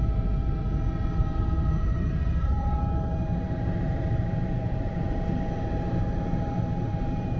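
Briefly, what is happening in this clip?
Helicopter cabin noise in flight.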